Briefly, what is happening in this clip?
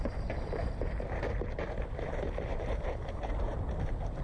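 Wind buffeting the microphone, steady and loud, over seawater washing against the shore rocks.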